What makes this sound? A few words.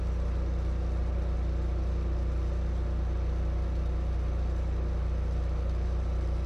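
welding machine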